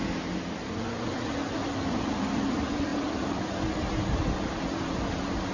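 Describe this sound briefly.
Steady rushing of water over an artificial rapids cascade, heard as a continuous hiss, under a low droning hum that wavers slightly in pitch.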